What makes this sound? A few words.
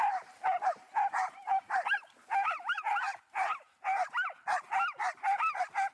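dog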